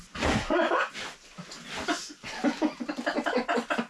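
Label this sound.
laughter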